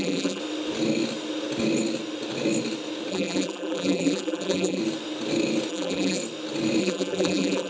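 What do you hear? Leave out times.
Electric hand mixer running steadily, its beaters whipping egg whites in a glass bowl toward stiff peaks.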